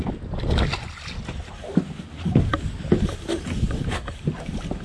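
Small waves slapping irregularly against the fiberglass hull of a drifting boat, with an occasional knock.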